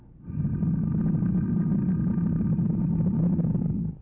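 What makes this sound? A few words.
big cat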